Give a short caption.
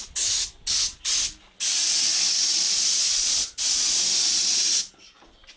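Gravity-feed spray gun spraying primer, its compressed air hissing. It starts with several short bursts.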